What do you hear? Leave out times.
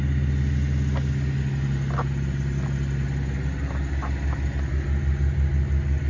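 An engine idling with a steady low pulsing beat.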